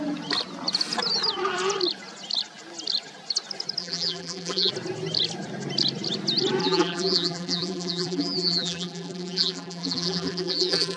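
Small birds chirping and whistling without pause, in quick sweeping notes. A brief lower call sounds at the very start, and a low steady hum sits underneath from about three seconds in.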